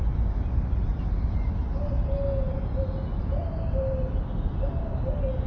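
Soft, low cooing of a dove, in repeated short notes that begin about two seconds in, over a steady low outdoor rumble.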